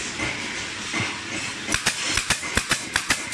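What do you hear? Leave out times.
Pneumatic staple gun firing repeatedly into cloth and wood, sharp clacks coming in quick clusters, with brief hisses of air now and then, over a steady background hiss.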